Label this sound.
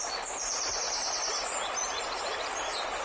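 bird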